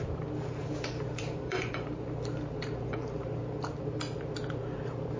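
Scattered light clicks and clinks on a dinner plate as neck bones are picked apart by hand, with one sharper clink about one and a half seconds in.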